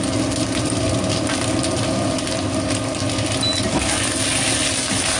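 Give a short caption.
Chicken wings sizzling in hot oil in a nonstick wok, with a steady low hum underneath.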